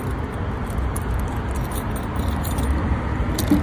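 A bunch of keys jingling and clinking as the ignition key of a Wirtgen 210Fi milling machine is fitted into its switch, over steady low background noise.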